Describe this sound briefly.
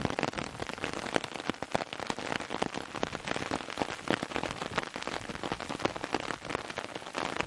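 Hailstorm: a dense, steady patter of small hailstones pelting the ground, many fine ticks overlapping without a break.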